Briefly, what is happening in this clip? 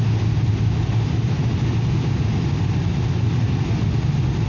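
Airliner cabin noise heard at a window seat during the descent on approach: a steady low drone of the engines and rushing air, unchanging throughout.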